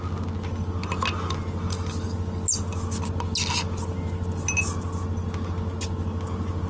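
Small clicks and clinks of a plastic dropper against a drinking glass, with brief handling rustles, over a steady low hum. The sharpest click comes about two and a half seconds in, and one clink about four and a half seconds in rings briefly.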